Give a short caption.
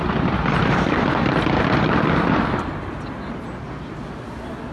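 Fireworks display.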